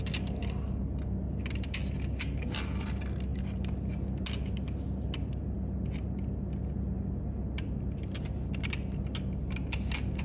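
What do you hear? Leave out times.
Fingers handling a Welly diecast metal model of a 2015 Ford F-150 Regular Cab pickup: irregular small clicks, taps and scrapes as it is turned over and its opening door is worked.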